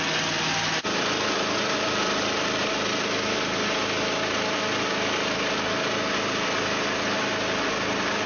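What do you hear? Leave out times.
Petrol-engine inflator fan running at a steady high drone, blowing cold air into a hot-air balloon envelope during cold inflation.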